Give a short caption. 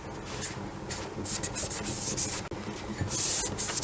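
Damp cloth rubbed back and forth along a metal tube in an irregular run of short scrubbing strokes, wiping off cold gun-blue gel that has turned grey.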